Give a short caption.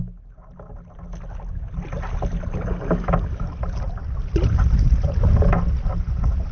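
Water lapping and splashing against a kayak's hull close to the microphone, with wind rumbling on the microphone.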